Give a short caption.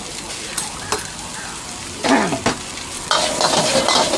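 Rice and green vegetables stir-fried in a wok: steady sizzling, with the metal ladle scraping and clanking against the wok in frequent, irregular sharp strikes.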